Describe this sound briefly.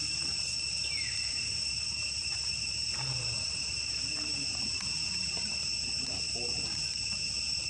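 Steady insect chorus, a continuous high-pitched drone of several shrill tones.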